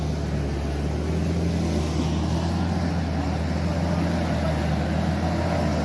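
4x4 engine running steadily under load while a taut recovery strap pulls a stuck vehicle out of deep mud; the stuck car is not yet coming free.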